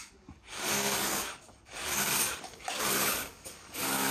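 Power drill run in four short bursts of about a second each, the motor whirring up and stopping each time, with a sharp click about three seconds in.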